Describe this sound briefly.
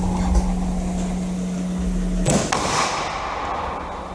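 Consumer firework cake on the ground going off after its fuse has been lit: two pairs of sharp bangs.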